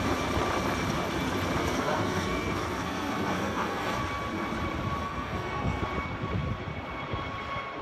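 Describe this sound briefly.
Air ambulance helicopter taking off and climbing away overhead: loud rotor noise with a steady high turbine whine, gradually fading as it departs.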